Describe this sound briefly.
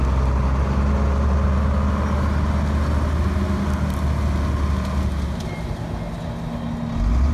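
Claas self-propelled forage harvester running under load as it cuts and chops silage corn: a loud, steady mechanical drone.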